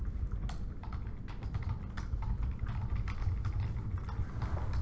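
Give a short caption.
Typing on a laptop keyboard: irregular runs of light key clicks.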